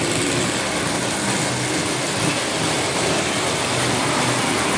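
Märklin H0 model trains running on the layout: a steady rolling rumble and whir of small locomotive motors and wheels on metal track.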